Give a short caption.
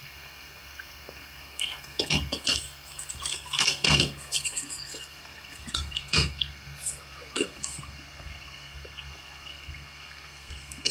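Plastic Blu-ray cases clicking and clacking as they are handled, flipped over and set down.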